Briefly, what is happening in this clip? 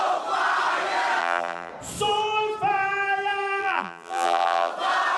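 Call and response.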